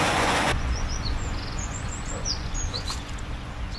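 Rushing water of a shallow river, cut off abruptly under a second in; then a faint outdoor hush with small birds giving several short, high chirps.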